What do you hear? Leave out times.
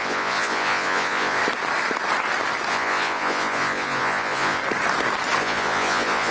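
Audience applauding, steady sustained clapping from many people.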